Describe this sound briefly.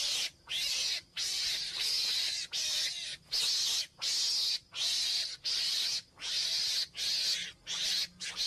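Mongoose calls.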